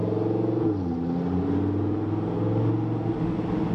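Lamborghini Huracán Performante's V10 engine pulling away under acceleration. The pitch drops sharply about a second in at a gear change, then climbs steadily again.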